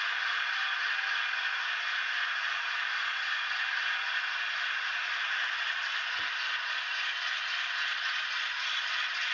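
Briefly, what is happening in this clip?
Simulated GE diesel locomotive engine sound from ESU LokSound V5 Micro DCC decoders, played through tiny 9 x 16 mm sugar cube speakers in a pair of N scale Atlas Dash 8-40BW models.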